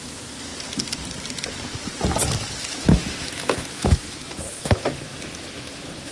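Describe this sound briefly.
Model train running on the layout's track: a steady rolling hiss with irregular sharp clicks and knocks.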